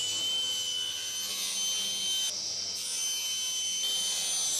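Table saw running and ripping a thin strip of hardwood: a steady high-pitched blade whine over the noise of the cut, its tone shifting briefly about halfway through.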